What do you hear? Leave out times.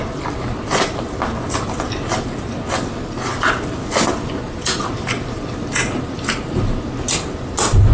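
Close-miked biting and chewing of corn on the cob.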